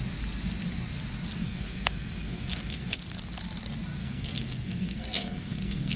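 Wet squishing of a hand stirring moringa-leaf batter in a plastic bowl, over a steady low hum; from about two seconds in, scattered sharp crackles and clicks.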